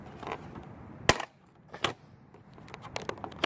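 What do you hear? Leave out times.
A series of sharp clicks and knocks.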